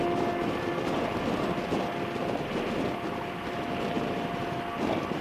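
Motorcycle riding at road speed: engine running under wind and road noise on the microphone, with a steady tone that drops away about four and a half seconds in.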